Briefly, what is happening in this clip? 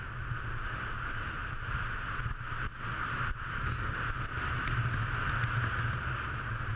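Steady, loud rush of wind on an action camera's microphone as a skier runs fast down a groomed piste, with the skis running over the snow mixed in.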